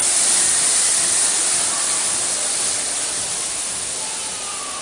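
Indoor fountain's tall water jet falling back into its pool, a steady splashing hiss that fades gradually as the jet drops.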